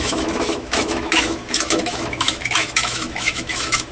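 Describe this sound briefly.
A spatula stirring and scraping around a stainless steel pan of barbecue sauce being thickened with cornstarch, a quick run of scrapes and light taps against the pan.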